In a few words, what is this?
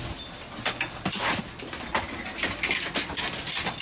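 passengers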